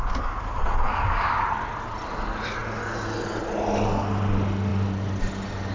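Low rumble and bumps of wind and handling on the microphone outdoors, then a steady low hum of a motor vehicle's engine running from about two and a half seconds in.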